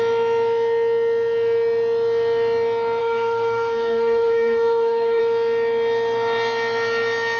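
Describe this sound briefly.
American Signal RM-127 rotating outdoor warning siren sounding a steady alert tone, one unchanging pitch. Its loudness swells and fades slowly as the siren head turns.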